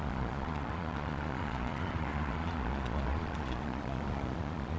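Steady outdoor city street ambience: a low rumble of traffic with a few faint scattered clicks.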